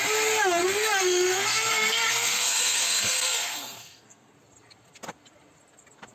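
Compact trim router running at high speed and cutting the groove near the edge of a wooden cutting board, its whine dipping in pitch and recovering as the bit loads in the wood. About three seconds in it winds down and stops, leaving only a few faint clicks.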